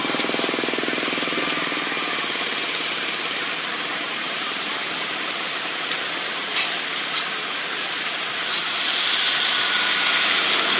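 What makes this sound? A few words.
ambience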